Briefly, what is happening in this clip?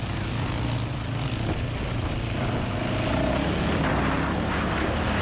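ATV engine running under throttle while riding over sand dunes, its pitch rising and falling with the throttle, with wind noise on the microphone.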